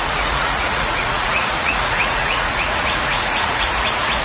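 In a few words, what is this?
bird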